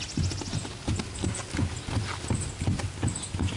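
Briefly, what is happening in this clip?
A ridden horse's hooves striking grass turf in a steady rhythm as it moves around the paddock, with short high bird chirps over it.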